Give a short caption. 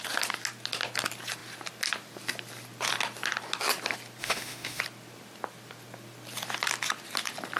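Clear plastic pickle pouch crinkling and crackling as it is squeezed and shaken to empty it, in three spells of crackling with scattered sharp clicks between.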